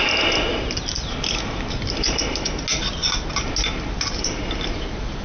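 Metal caliper being slid and closed onto a steel folding-knife blade: a short metallic scrape at the start, then a scatter of light metal clicks and taps, the sharpest about two and a half seconds in.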